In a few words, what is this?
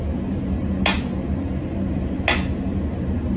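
metronome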